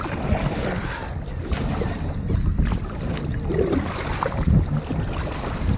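Wind buffeting the microphone of a kayak camera on open water: a low, uneven rumble that comes and goes, with faint scattered noises over it.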